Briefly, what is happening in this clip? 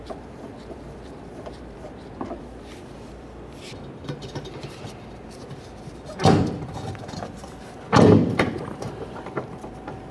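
Steel mounting bolts and hand tools being handled while the bolts are started by hand into a car's crossmember: a few sharp metallic clicks and knocks.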